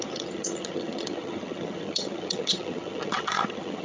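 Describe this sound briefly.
Small clicks and taps of the cap on a handheld laser pointer being changed.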